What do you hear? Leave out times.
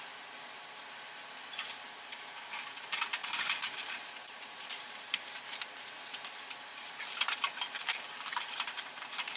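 Irregular light clicks, rattles and rustles of electrical wires and twist-on wire connectors being handled while a fluorescent light fixture is rewired.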